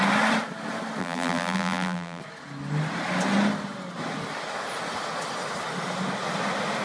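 Chevrolet Malibu's engine revving hard while its drive wheels spin in deep snow, the tyres churning and spraying snow as the stuck car is pushed free. The revs surge up and down several times, then hold steady for the last few seconds.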